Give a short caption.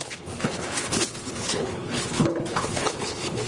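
Kitchen work: irregular knocks and clicks of a knife and utensils on a cutting board, over a faint steady hum.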